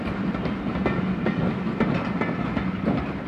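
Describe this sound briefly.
BR Standard Class 4MT 2-6-0 steam locomotive working hard.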